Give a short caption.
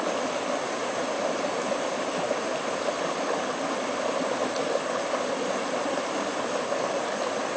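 Shallow rocky forest stream running steadily, water splashing over stones in a small cascade.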